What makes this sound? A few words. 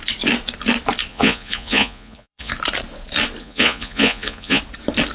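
chewing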